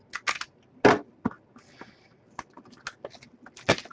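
Clear plastic shrink wrap being cut with a box cutter and torn off a sealed box of hockey cards: an irregular run of sharp crinkles and crackles.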